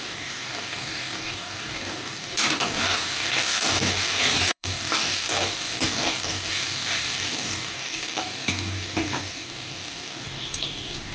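Potato, onion and chopped chicken filling sizzling in oil in a metal kadai while a flat spatula stirs and scrapes it against the pan. The scraping is strongest between about two and six seconds in, with a steady sizzle underneath.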